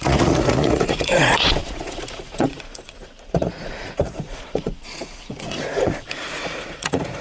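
Rustling handling noise, then a sharp knock about two and a half seconds in and scattered small clicks and knocks as a plastic-cased solar fence energizer is fitted onto the top of a steel T-post.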